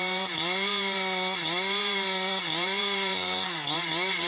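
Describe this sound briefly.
Husqvarna 365 two-stroke chainsaw ripping lengthwise through a log to cut planks, running at high revs under load with a steadily wavering pitch.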